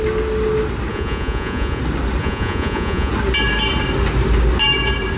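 Disneyland Railroad steam train running past with a low rumble, its locomotive bell ringing twice, about 1.3 seconds apart, in the second half. A steady hum fades out about half a second in.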